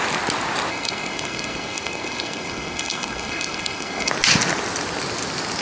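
Wood burning in a fire pit, crackling faintly with scattered small pops, and one loud sharp crack about four and a half seconds in.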